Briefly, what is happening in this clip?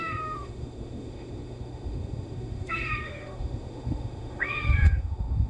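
Stray cat meowing.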